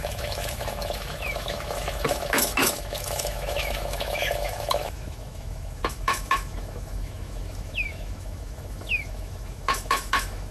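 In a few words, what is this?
knocking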